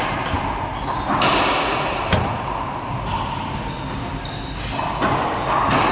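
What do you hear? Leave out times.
Racquetball rally in an enclosed court: the ball is struck by racquets and cracks off the walls and hardwood floor, each hit echoing in the court.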